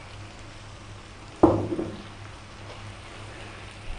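Chicken pieces and potatoes frying in a pan with a quiet, steady sizzle. About one and a half seconds in, a sudden louder splash as crushed canned tomatoes drop from a bowl into the hot pan, fading within half a second.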